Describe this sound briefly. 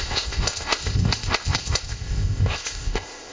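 G36C airsoft electric rifle firing quick single shots: a fast, uneven run of sharp cracks.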